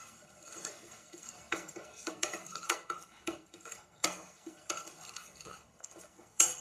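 Steel spoon stirring thick gravy in a pressure cooker pot, with irregular clinks, taps and scrapes against the metal sides and a louder knock near the end.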